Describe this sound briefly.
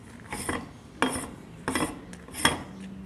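Hand-cranked metal meat grinder grinding bar soap: scraping and rasping with a run of sharp metallic clicks and knocks.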